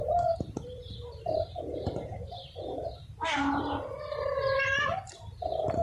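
A domestic cat meowing: one drawn-out meow about halfway through, rising in pitch near its end.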